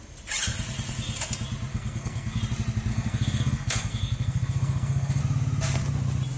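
A small engine running with a fast, even pulse, starting abruptly about half a second in and dying away near the end, with a few sharp metallic clicks over it.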